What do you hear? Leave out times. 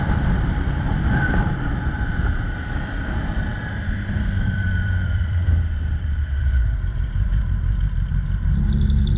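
Kawasaki ZX-10R's inline-four engine pulling hard under full acceleration.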